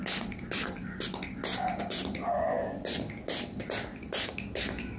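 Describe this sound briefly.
Small pump-spray bottle of rose water spritzing a fine mist, over and over.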